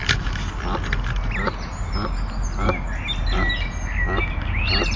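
Canada goose giving a run of short, low calls about every half second to second, calling a gosling back to it, with high thin peeps from the goslings over them in the second half.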